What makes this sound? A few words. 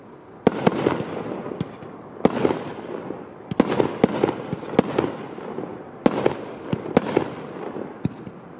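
fireworks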